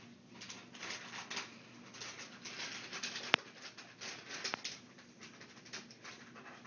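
Soft rustling and scuffling on carpet as a kitten is played with and petted, with the phone rubbing against clothing close to the microphone. Two sharp clicks fall in the middle.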